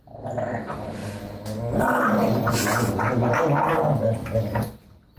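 Pug growling over its food bowl while being touched during its meal: a low growl that starts about half a second in, grows louder past the halfway point and stops near the end. It is a warning growl of a dog guarding its food.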